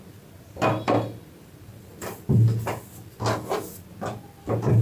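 Kitchen handling noises at a work board: a string of short knocks and scrapes, irregularly spaced, as utensils and a piece of dough are set down and moved on the board.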